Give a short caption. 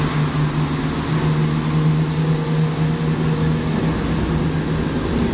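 Street traffic noise.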